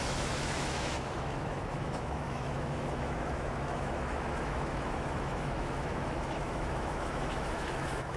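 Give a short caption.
Freeway traffic in heavy rain, a steady hiss of tyres and spray on the flooded road with a low engine rumble, breaking off abruptly a few times.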